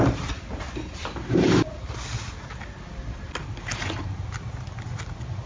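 Stationery being handled on a desk: a sharp tap, a short scraping rustle about one and a half seconds in, then a few faint clicks of notebooks, pen and small items being moved.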